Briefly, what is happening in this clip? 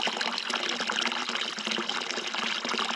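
Small stream running close by: a steady rush of flowing water.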